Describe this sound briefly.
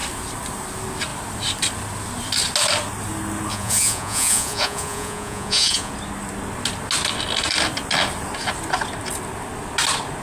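Hands scrubbing soapy window screens: irregular clicks and short scraping strokes against the mesh and frames.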